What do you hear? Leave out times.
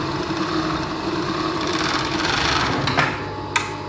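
Overlock sewing machine (serger): a few light clicks as it is handled.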